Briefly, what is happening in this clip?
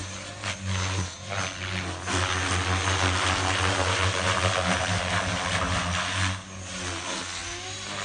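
Align T-Rex 500X electric RC helicopter spooling up.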